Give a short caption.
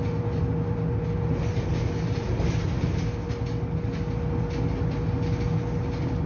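Autosan M10LF city bus heard from inside the passenger cabin while driving: a steady low engine and drivetrain drone with road noise.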